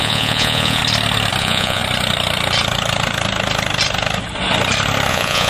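Tractor-type engine running steadily with a low, even hum, dipping briefly about four seconds in.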